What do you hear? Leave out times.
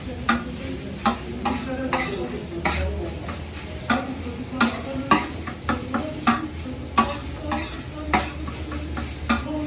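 Knife blade chopping and scraping an egg and tomato filling on a hot steel griddle.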